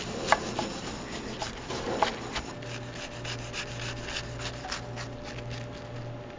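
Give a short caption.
Kitchen food-prep noises: scraping and rubbing on a wooden surface with scattered knocks of utensils.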